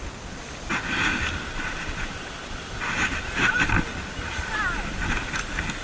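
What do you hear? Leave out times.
A bass being scooped into a landing net beside a boat.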